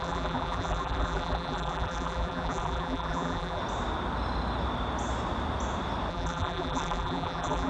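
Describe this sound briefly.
Insects chirping outdoors at dusk.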